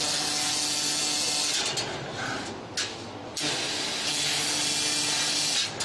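YAG laser cutter cutting small round holes in steel plate: the cutting gas hisses from the nozzle in two spells of about two and a half seconds each, stopping between holes, over a steady machine hum.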